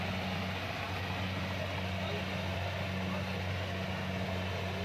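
Kubota DC-70 rice combine harvester running steadily while cutting ripe rice, its diesel engine giving an even low hum with no change in speed.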